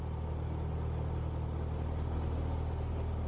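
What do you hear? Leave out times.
Single-engine light airplane's piston engine and propeller at full takeoff power, heard from inside the cockpit as a loud, steady engine note.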